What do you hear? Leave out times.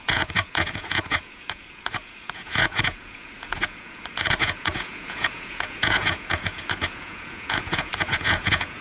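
Bicycle ride recorded by an action camera sealed in a waterproof housing, so the sound is muffled. Frequent irregular knocks and rattles come from the ride over the road, over a steady hiss of street and traffic noise.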